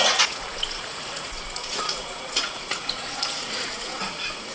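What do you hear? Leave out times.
Besan-battered chops deep-frying in oil in a steel kadai, a steady sizzle, with a perforated steel spoon scraping and clinking against the pan several times as the chops are turned and lifted out.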